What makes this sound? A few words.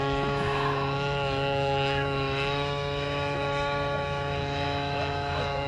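model airplane engine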